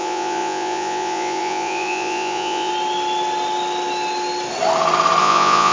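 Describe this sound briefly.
ATC CNC router processing center running.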